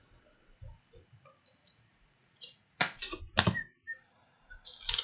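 Trading cards being handled in clear plastic sleeves and a rigid top loader: small scattered clicks, two sharp clicks about three seconds in, then a run of crackling plastic rustle near the end.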